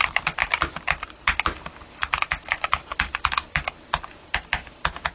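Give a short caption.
Mechanical keyboard, an Epomaker Eclair (MMD75) fitted with KBDiy Holy Tom V2 switches and Hammerhead Dark Cherry-profile PBT keycaps, being typed on.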